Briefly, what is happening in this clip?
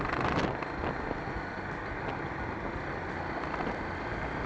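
Riding noise of a motorcycle in traffic, picked up by a handlebar-mounted camera: steady engine, wind and road noise.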